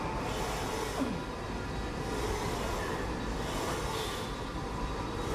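Steady mechanical rumble and hiss of gym machinery, with the hiss swelling and fading every second or so.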